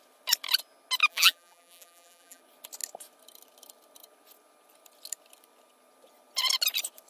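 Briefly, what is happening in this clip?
Small metal tools and fittings clicking, clinking and scraping during bench work on a turbocharger's wastegate actuator arm.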